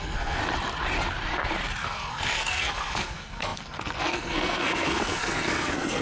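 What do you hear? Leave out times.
Rlaarlo AM-D12 electric 4WD RC desert buggy driving on a dirt track: its motor rising and falling with the throttle, and its tyres on loose dirt and gravel.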